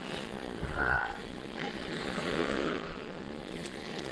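Wind buffeting the microphone over a steady wash of small waves along the beach.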